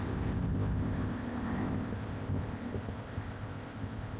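Street traffic noise, a steady hum of road vehicles, with a low engine drone for roughly the first two seconds.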